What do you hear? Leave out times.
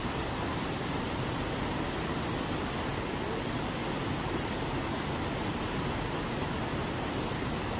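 Steady rush of water pouring over a low stone weir into a shallow pool: an even, unbroken hiss.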